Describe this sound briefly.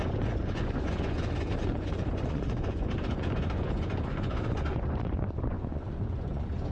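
Steel roller coaster train climbing the lift hill, the chain lift and ratchet clattering with rapid clicks.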